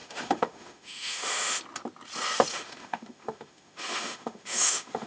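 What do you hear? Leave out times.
Aerosol contact-cleaner spray can hissing in a series of short bursts as it is sprayed into an amplifier's switch openings, with small clicks of the nozzle and switches between the bursts.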